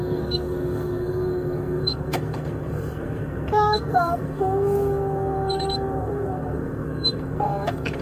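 A young girl singing, holding long steady notes of a second or two with shorter notes between them, over the low steady hum of a car interior.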